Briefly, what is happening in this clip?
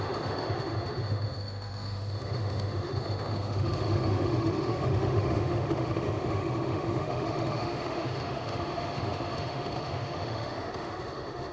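Roller grain mill crushing malted barley, running steadily as the grain feeds down from the hopper through the rollers.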